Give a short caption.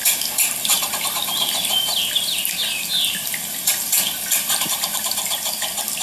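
A steady watery hiss like trickling water.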